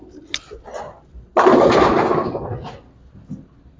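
A bowling ball hits the pins about one and a half seconds in: a sudden loud crash of pins clattering, dying away over about a second and a half.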